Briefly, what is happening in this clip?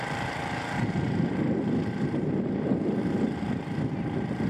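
Wind buffeting an outdoor microphone: a loud, uneven low rumble, with a faint steady hum above it.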